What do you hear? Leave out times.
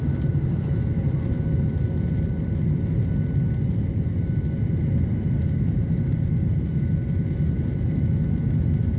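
Cabin noise of a Boeing 737-900ER heard from a window seat beside the engine.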